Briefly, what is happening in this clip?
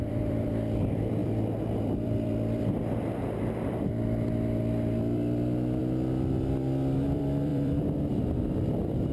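Suzuki dirt bike engine heard on board while riding, its pitch climbing and dropping as the bike speeds up and slows.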